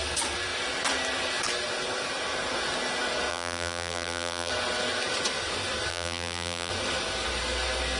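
Three sharp clicks about 0.6 s apart in the first two seconds, over a steady hiss of background noise, with one fainter click around the middle.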